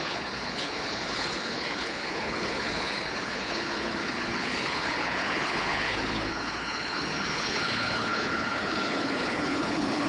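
Tram at a platform: a steady rail-vehicle rumble grows slowly louder, with thin electric tones coming in about halfway through. Over the last few seconds a motor whine rises in pitch.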